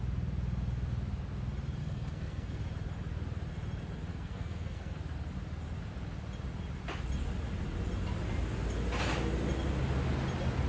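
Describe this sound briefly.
Street traffic: a steady low engine rumble from nearby vehicles.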